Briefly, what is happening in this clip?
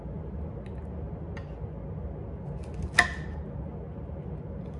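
Chef's knife dicing broccoli and cauliflower florets.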